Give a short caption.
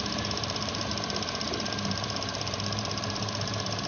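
Holden Cruze 1.8-litre Ecotec four-cylinder engine idling steadily, heard from just above the open engine bay.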